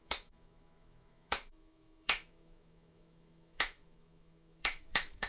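A person snapping their fingers, about nine sharp snaps: a few spaced out at first, then a quicker run from about four and a half seconds in.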